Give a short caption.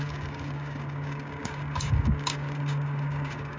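Clinks of a steel pin spanner on an angle grinder's flange lock nut as a flap disc is fitted and tightened.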